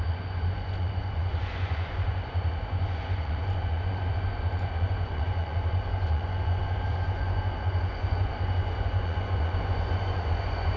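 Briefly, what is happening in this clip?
Diesel freight train locomotives running, a deep steady rumble that slowly grows louder, with a thin steady whine above it.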